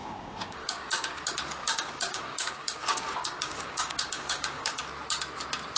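Hand ratchet wrench clicking in quick runs, about five clicks a second, as the bolts of an engine oil pan are run in. The clicking starts about half a second in.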